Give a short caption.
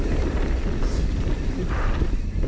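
Mountain bike descending a wet, muddy trail at speed: wind rushing over the microphone with the hiss and rumble of tyres through mud, and scattered knocks and rattles from the bike over rough ground.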